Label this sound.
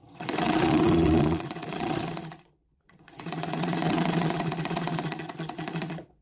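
sewing machine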